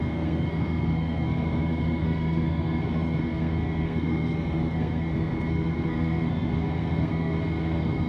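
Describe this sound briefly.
Jet engine noise heard inside the cabin of a Boeing 737 climbing after takeoff: a steady deep drone with several thin, steady whining tones above it.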